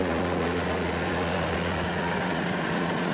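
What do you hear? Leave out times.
Bobcat S550 skid steer loader's 66-horsepower four-cylinder turbo diesel running steadily as the loader is driven around.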